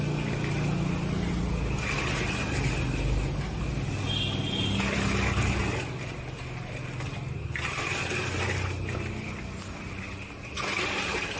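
Water poured from a plastic mug into a plastic bucket of water several times, splashing and gushing with each pour, as a water sanitizer is mixed in by hand. A low steady hum runs underneath.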